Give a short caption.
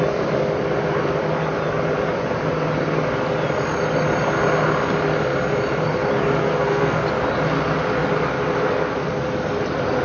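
Steady drone of aircraft engines, a low hum under a higher held tone, with a faint high whistle over it for much of the time.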